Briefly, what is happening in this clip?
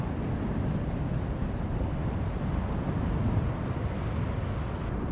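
Steady wind rumbling on the microphone over the wash of ocean surf breaking on a beach.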